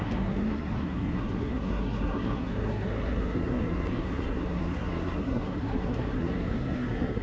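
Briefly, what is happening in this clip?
A motor vehicle driving at steady speed: a constant engine drone over road and tyre rumble, its pitch drifting slowly up and down.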